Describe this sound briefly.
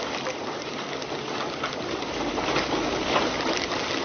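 Heavy wind-driven rain in a storm: a steady, dense rush of rain and wind.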